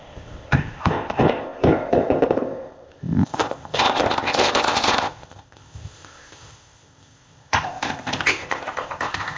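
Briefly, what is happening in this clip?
A plastic ball rolling down a marble run's wavy plastic track and onto curved wooden pieces: a steady rumble broken by many clacks and knocks at the joins and drops.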